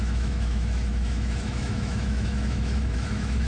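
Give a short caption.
1967 Chevrolet SS engine running steadily, heard from inside the cabin.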